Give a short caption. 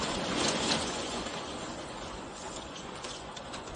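Summer rainstorm outside a window.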